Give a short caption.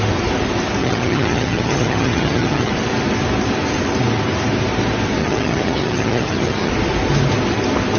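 A steady hiss with an uneven low rumble under it, with no distinct knocks or tool clicks standing out.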